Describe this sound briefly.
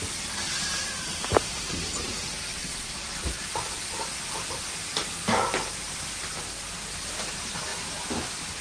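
Pork and pork belly sizzling in hot oil with garlic, ginger, lemongrass and dried chillies, stirred with a utensil.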